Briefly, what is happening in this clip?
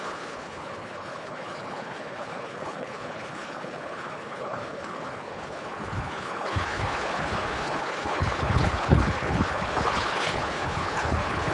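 Shallow creek rapids rushing steadily over rocks, an even wash of water noise.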